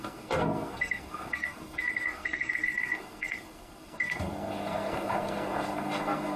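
Microwave oven being set to defrost meat: two loud knocks, then a run of short keypad beeps at one pitch, some single and some in quick strings, then the oven's steady hum starting about four seconds in as it begins running.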